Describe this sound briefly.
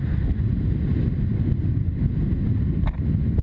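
Wind rumbling steadily on a helmet-mounted camera's microphone as the horse moves at speed.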